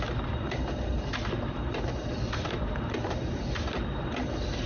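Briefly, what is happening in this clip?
Kodak i1220 Plus document scanner feeding and scanning a stack of paper answer sheets: a steady high whine from its feed mechanism.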